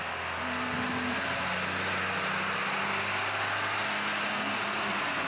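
Street traffic: a car driving past on the street, its tyre and engine noise swelling to a peak a few seconds in and easing off toward the end.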